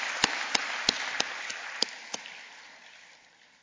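Audience applauding, with a few sharp single claps standing out about three times a second. The applause dies away over the last two seconds.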